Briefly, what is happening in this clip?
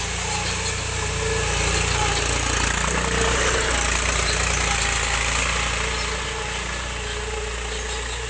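Mahindra 275 tractor's three-cylinder diesel engine running as the tractor drives over piled rice straw to thresh paddy. The engine grows louder and fainter in turns as the tractor circles the heap.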